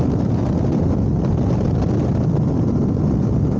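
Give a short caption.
Steady wind rush on a helmet-mounted microphone while a Yamaha R15 motorcycle cruises at an even speed, with its single-cylinder engine running underneath.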